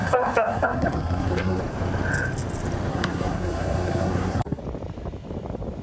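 Fishing boat's engine running steadily under wind and water noise; about two-thirds of the way through it cuts abruptly to a quieter hiss of wind and sea.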